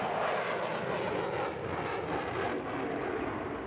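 Jet fighter flying overhead in a display: a loud, steady rush of jet engine noise that eases slightly near the end.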